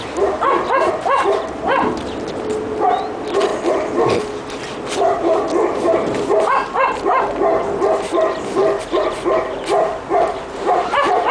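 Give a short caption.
Pekingese puppies yipping and barking in quick runs of short, high-pitched calls while they play-wrestle, with scattered single yips in between.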